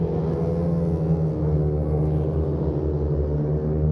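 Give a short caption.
Several grass track racing motorcycles, each with a single-cylinder engine, running hard together as the pack races past. Their notes overlap into one steady, loud drone that drifts slightly in pitch.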